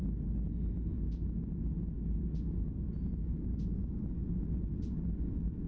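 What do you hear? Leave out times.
Cabin noise of a Boeing 737 airliner rolling on the ground: a loud, steady low rumble from the jet engines and the undercarriage, with faint clicks at an even pace throughout.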